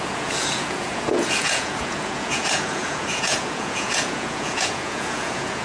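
A row of light metallic clicks and taps from setting a dial test indicator against the needle bar of a Bernina 217 industrial sewing machine. There are about six, roughly two-thirds of a second apart, and the first is the loudest and duller than the rest.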